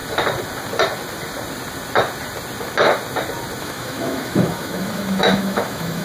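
Sparse, irregular faint clicks of a cat batting a three-armed spinner toy on a wooden floor, with a quick run of louder soft thumps near the end.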